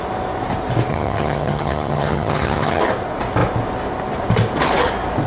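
Hands handling trading-card packs and their cardboard box: scattered rustles and soft knocks as packs are lifted out of the box and stacked, the sharpest knock a little before the end.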